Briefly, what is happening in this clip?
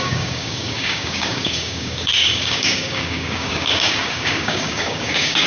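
Cats eating dry kibble from a plastic tray: several sharp clicks of kibble and tray, spaced irregularly, and a kitten's short meow.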